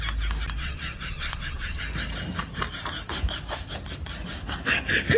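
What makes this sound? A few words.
laughter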